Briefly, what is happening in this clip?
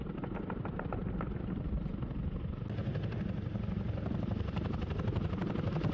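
MH-47G Chinook tandem-rotor helicopter hovering close by: a loud, steady rush of rotors and rotor wash with a fast chop.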